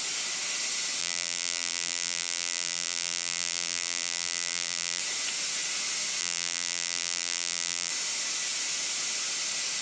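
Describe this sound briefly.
Sawmill band saw resawing a sal wood beam: a loud, steady high hiss of the blade cutting through the timber, with no letup.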